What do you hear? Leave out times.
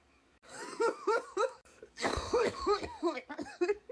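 A young person laughing hard in three breathy, coughing bursts.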